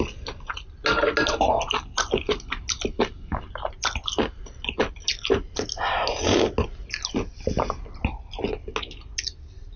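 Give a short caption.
Close-miked mouth sounds of eating spicy pollack-roe soup with rice.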